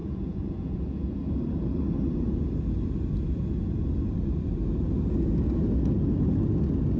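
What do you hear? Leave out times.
Boeing 737 jet engine noise heard inside the passenger cabin, a steady low rumble with faint tones.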